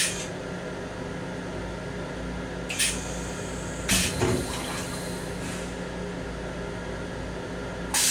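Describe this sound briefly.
Steady rumble and hum of a Long Island Rail Road M7 car in motion, heard inside its small restroom.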